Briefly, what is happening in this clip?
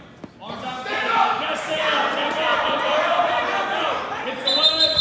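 Coaches and spectators shouting during a wrestling bout, echoing in a gym.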